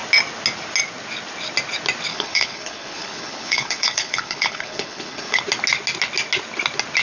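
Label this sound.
spoon in glass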